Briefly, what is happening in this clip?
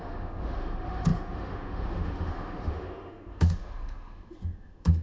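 Computer keyboard being typed on.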